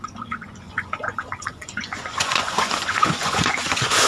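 Light water dripping and trickling through the first half. About halfway through, louder rustling and soft taps take over as cards are laid down on a cloth-covered table.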